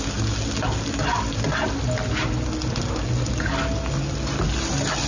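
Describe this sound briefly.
Chopped spring onion, shallot and garlic sizzling in oil in a nonstick wok, being fried until fragrant. A spatula stirs them, scraping and tapping the pan at irregular moments over the steady sizzle.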